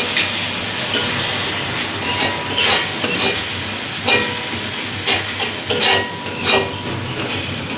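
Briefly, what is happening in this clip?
A spoon scraping and clicking in a metal pot of fried masala paste.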